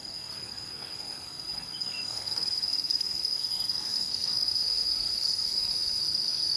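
Steady, high-pitched insect drone from the trees, swelling louder about two seconds in and then holding level.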